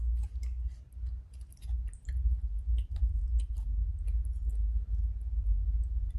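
Irregular light clicks and scrapes of a metal spoon against a ceramic plate as it cuts through fried batagor in sauce, over a low rumble that stops near the end.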